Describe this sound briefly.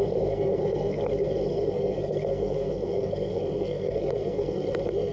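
Marine aquarium equipment running steadily: pump hum under a continuous wash of water gurgling and bubbling.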